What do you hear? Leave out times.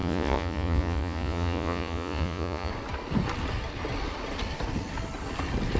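Mountain bike riding over a rough track: a steady rushing rumble with frequent rattles and knocks from the bike.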